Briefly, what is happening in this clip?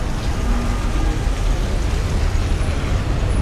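Steady hiss of heavy rain on wet city streets mixed with traffic, with a low rumble of vehicle engines underneath.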